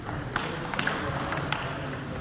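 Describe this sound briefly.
Table tennis rallies: the ball clicking off bats and the table in quick, irregular strings of sharp ticks, with background voices in the hall.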